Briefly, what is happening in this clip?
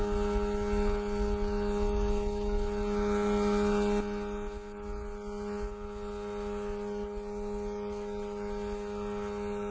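A boat's outboard motor running at a steady pitch over a low rumble of wind and hull noise.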